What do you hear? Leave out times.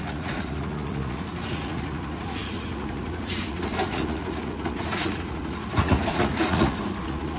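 Natural-gas automated side-loader garbage trucks running while the hydraulic arm grabs, lifts and tips wheeled trash carts into the hopper, with clanks and bangs from the cans.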